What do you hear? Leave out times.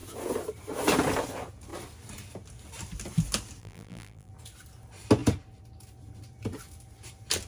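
Plastic Flowbee clipper parts and spacer attachments being handled on a desk: scattered clicks and knocks with a stretch of rustling early on, over a low steady hum.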